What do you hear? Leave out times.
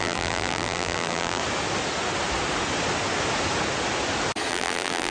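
Kern River whitewater rushing steadily over rapids, the river running high with snowmelt.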